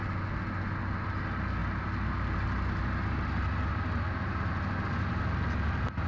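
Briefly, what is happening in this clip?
SD16E crawler bulldozer's diesel engine running under load as the blade pushes soil, a steady low drone that slowly grows louder.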